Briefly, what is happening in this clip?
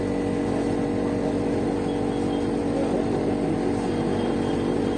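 Window air conditioner running with a steady hum and a few constant tones.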